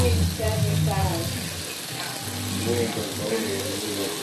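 Hamburger patties sizzling as they fry in hot grease and steak sauce, a steady hiss, with faint voices in the background.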